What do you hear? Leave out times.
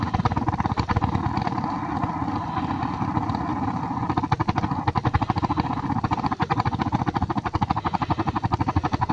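Portable butane-cartridge gas heater's ceramic burner spluttering in rapid, steady pulses.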